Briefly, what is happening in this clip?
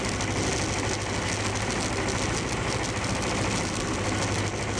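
Kramer KA15 tractor's MWM diesel engine running steadily while the tractor pulls its mower and trailer across the field; a hard, loud engine note throughout.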